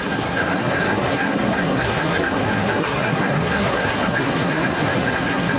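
Freight train led by a high-hood EMD GP38-2 diesel locomotive running at speed, heard from a car pacing alongside: a steady, loud mix of the locomotive's diesel engine and wheels on the rails.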